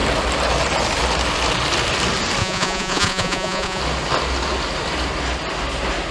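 Battery-powered LEGO train running round a plastic track: a steady motor hum with the rolling rattle of plastic wheels on the rails, easing slightly as the train moves away.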